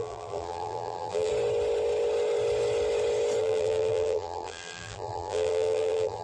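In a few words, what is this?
RC dump truck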